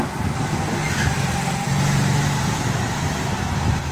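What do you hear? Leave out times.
Steady low background rumble.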